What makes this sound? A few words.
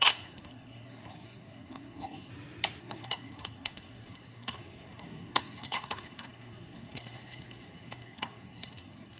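clicks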